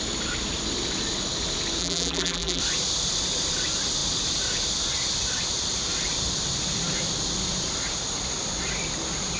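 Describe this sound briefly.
Steady, high-pitched outdoor insect chorus.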